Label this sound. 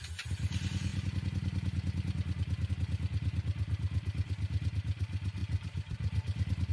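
motorcycle engine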